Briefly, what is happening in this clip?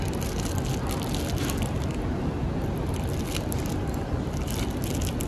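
Steady low background noise of a street-food stall area.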